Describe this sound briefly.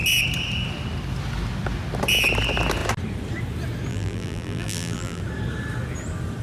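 A whistle blown in three blasts.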